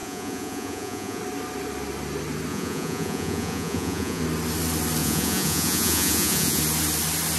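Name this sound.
vacuum cleaner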